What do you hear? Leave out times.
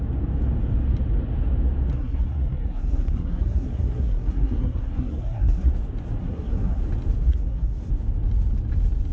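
Steady low rumble of a car's engine and tyres on the road, heard from inside the moving car.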